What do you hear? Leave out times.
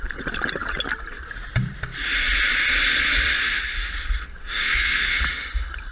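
A scuba diver's regulator, heard underwater: slow hissing inhalations alternating with gurgling bursts of exhaled bubbles, about three unhurried breaths.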